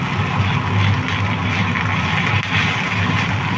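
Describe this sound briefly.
Sliced shallots and chilli spice paste sizzling in a little hot oil in a wok while being stir-fried with a spatula, over a steady low hum.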